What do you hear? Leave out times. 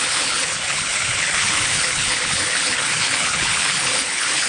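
Angle grinder with a sanding disc grinding the wood of a burl workpiece on a wood lathe, a steady grinding hiss.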